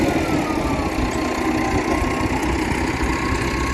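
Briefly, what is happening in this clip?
Tractor engine running, heard in several abruptly cut segments.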